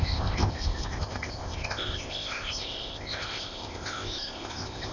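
A flock of ducks, mostly mallards with northern pintails among them, quacking and calling over one another in many short overlapping calls.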